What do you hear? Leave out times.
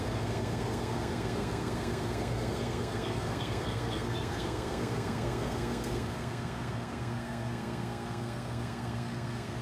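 A steady low electrical hum over a broad rushing background.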